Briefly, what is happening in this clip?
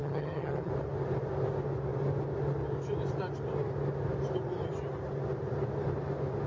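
Steady drone of a car's engine and tyres heard from inside the cabin while driving at road speed, holding an even pitch throughout.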